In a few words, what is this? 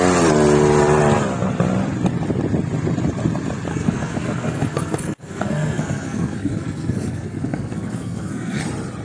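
motorcycle engine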